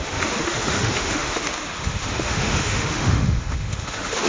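Wind buffeting the microphone with a low rumble, over the hiss and splash of choppy sea water around a kayak.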